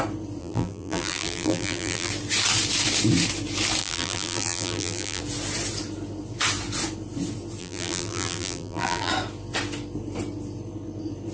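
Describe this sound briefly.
Rim of an upturned drinking glass pressed and twisted through rolled-out doughnut dough onto a floured countertop: a scraping rub in three bursts of quick strokes, with a few sharp knocks in between.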